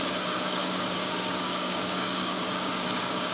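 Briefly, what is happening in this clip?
Vertical band sawmill running and ripping through a beam of old, dry teak: a loud, steady machine drone with a high hiss from the blade in the cut.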